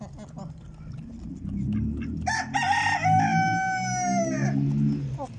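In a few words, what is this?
rooster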